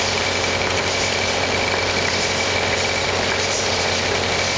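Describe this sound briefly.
Vibratory parts feeder running, its vibrating trays shaking a mass of ceramic tiles in a steady, dense clatter over a low hum as the tiles are separated and oriented into six lanes.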